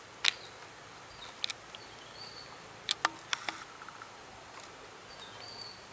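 A few sharp clicks and snaps of dry twigs as two kittens scramble through a pile of branches, the loudest just under half a second in and a quick cluster around the middle. Short high bird chirps in the background.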